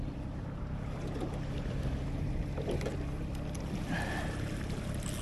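A boat's motor running steadily at trolling speed, a low even hum over water and wind noise. A short high tone sounds briefly about four seconds in.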